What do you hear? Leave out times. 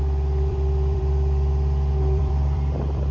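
John Deere 50G compact excavator's diesel engine running steadily under load as the bucket digs a post hole. A steady tone above the engine swells and fades, and there are scattered knocks and scrapes as the bucket works into rocky soil.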